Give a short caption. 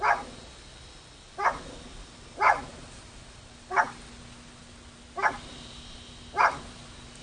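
Shetland sheepdog barking repeatedly at cattle across the fence.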